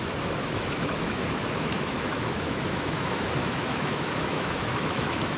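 Creek water running: a steady, even rushing.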